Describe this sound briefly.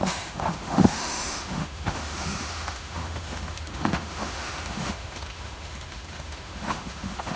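Gear being handled by hand: a camouflage roll-top dry bag rustling as it is unrolled, reached into and repacked, with irregular knocks and taps from items inside.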